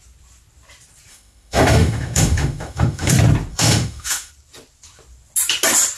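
A few loud knocks and clatters of hand work at a bathroom wall: a tight group about one and a half to three and a half seconds in, then one more short knock near the end.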